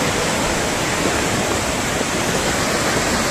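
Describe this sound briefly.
A tall, thin waterfall about 50–60 m high, running full after heavy rain, pouring down a cliff onto rocks and into a pool: a steady, even rush of falling water.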